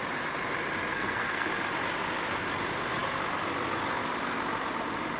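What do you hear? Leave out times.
Heavy diesel trucks running as they drive slowly past.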